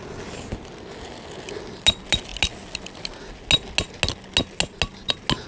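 Snow Peak copper-head hammer striking a Snow Peak tent peg into the ground: three sharp metallic clinks a little over one and a half seconds in, then a run of eight more at about four a second, each with a short bright ring.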